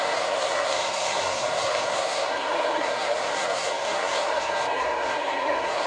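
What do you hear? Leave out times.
Kranzle 1152TST pressure washer running under load, its high-pressure jet spraying and rinsing soap off a car: a steady hiss with an even whine.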